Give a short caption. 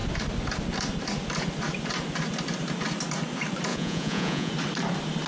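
Small hand socket ratchet clicking in quick, fairly even runs as a bolt is turned out.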